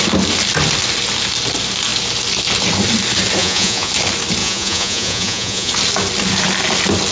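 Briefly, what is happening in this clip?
Diced onions sizzling in olive oil in a frying pan on the stove, a steady hiss.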